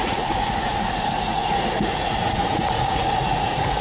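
Thick green nettle (sisnu) curry simmering in a karahi over a wood fire while it is stirred with a long ladle: a steady bubbling hiss with a few light clicks.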